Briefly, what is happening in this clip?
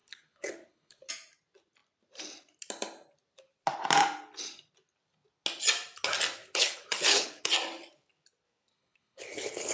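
A steel spoon and fork scraping and clinking against a plastic plate in runs of quick strokes, scooping up the last of the noodles.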